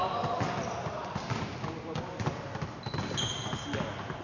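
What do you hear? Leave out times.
Indoor basketball play on a wooden court: the ball bouncing, many short, high-pitched sneaker squeaks, and players calling out, all echoing in a large sports hall.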